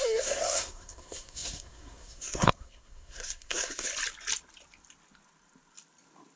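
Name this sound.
handling noise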